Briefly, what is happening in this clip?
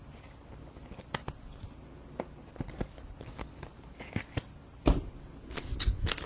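A foil trading-card pack wrapper being torn open and crinkled by hand.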